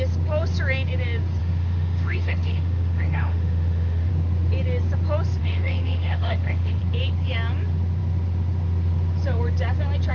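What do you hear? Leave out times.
Tractor engine's steady low drone heard from inside the closed cab during side-dressing, with a woman talking over it.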